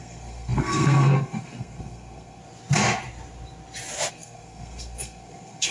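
A few scattered handling knocks and rustles as clothes are lifted and handled, with a duller bump about a second in and a sharp click about two and a half seconds in.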